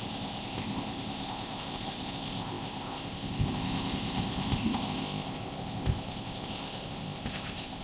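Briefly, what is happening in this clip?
Beef sirloin steaks sizzling on a hot cast-iron grill pan.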